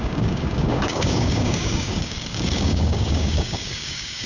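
Zipline trolley running along the steel cable with wind buffeting the microphone, the rider slowing from about 40 to 20 mph into the landing station; a sharp click about a second in.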